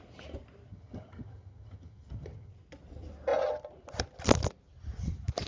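Footsteps on stairs and rustling handling of a handheld phone, with a louder flurry of knocks and rustles about three and a half to four and a half seconds in.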